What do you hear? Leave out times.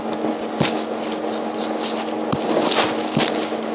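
A steady low electrical hum with a handful of short, sharp clicks scattered through it.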